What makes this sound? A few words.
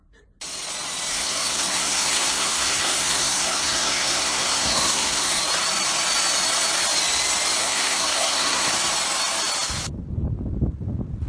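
vacuum cleaner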